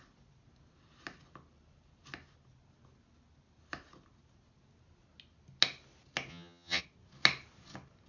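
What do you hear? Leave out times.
Steel knife cutting through a crumbly bubble bar and hitting a wooden cutting board.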